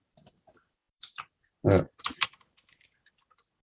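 Keystrokes on a computer keyboard: a few separate clicks, then a quick run of light taps in the second half.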